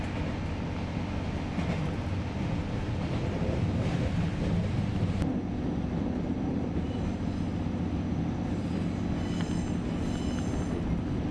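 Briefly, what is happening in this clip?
Diesel-hauled 12-series passenger train running, heard from on board: a steady diesel engine hum over rolling wheel-and-rail noise.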